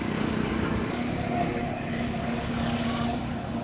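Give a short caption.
A steady motor hum over a noisy background.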